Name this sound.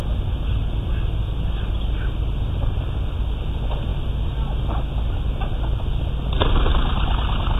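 duck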